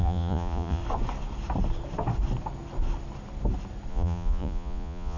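Irregular knocks and thumps on a fiberglass flats boat, a couple a second, over a faint steady hum.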